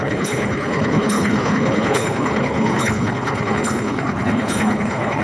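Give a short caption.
Diema narrow-gauge diesel locomotive passing close by at low speed, its diesel engine running steadily.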